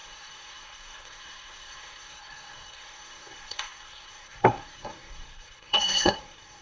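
Diced vegetables frying in a non-stick pan with a steady low sizzle. A few sharp knocks come about three and a half to four and a half seconds in, then a short ringing metal clink about five and a half seconds in, the loudest sound.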